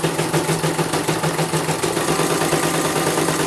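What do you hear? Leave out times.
CNY computerized embroidery machine stitching a design: a rapid, steady run of needle strokes over its motor hum.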